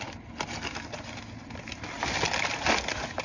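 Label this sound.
paper bag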